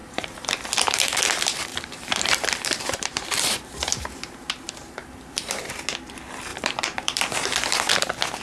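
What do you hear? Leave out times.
A clear plastic bag crinkling in irregular bursts as thick batter is scraped into it with a spatula from a glass bowl.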